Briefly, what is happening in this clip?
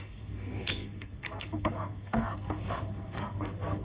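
A spatula stirring a foamy homemade dish soap mixture in a stainless steel bowl, mixing in fragrance.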